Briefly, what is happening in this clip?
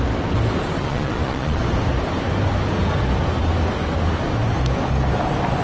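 Steady city street traffic noise, mostly a low rumble, as a TTC streetcar rolls away from the stop.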